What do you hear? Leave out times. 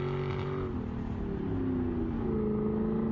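Car engine revving up and down.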